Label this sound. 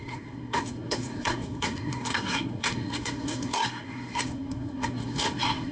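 metal tool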